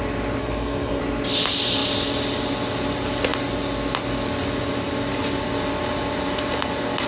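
TIG welder tack welding steel mesh to a steel box: a steady electrical hum with a short hiss about one and a half seconds in and a few sharp snaps as the arc is struck for brief tacks, two of them close together near the end.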